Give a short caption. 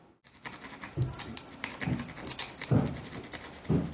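A small blade scratching and cutting at a 0.1 mm blued brass plate on a wooden work board: a quick, uneven run of sharp scratches and clicks.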